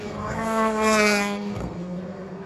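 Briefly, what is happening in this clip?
A stream of BTCC touring cars, turbocharged four-cylinder engines, passing one after another through a chicane.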